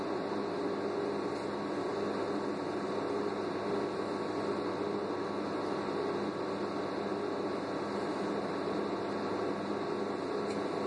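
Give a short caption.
Doosan CNG engine and drivetrain of a 2001 New Flyer C40LF transit bus, heard from inside the passenger cabin while riding.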